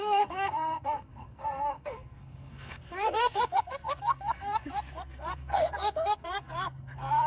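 A woman and a toddler laughing: high-pitched laughs in quick repeated bursts, a short run, a brief pause about one and a half seconds in, then a longer run.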